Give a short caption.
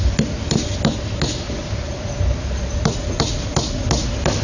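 A small hand tool knocking a bamboo stake into hard sandy ground.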